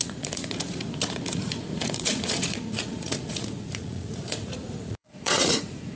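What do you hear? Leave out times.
Plastic noodle packet crinkling and rustling as it is handled and torn open.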